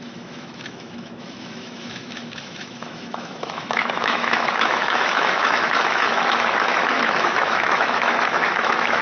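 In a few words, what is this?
applause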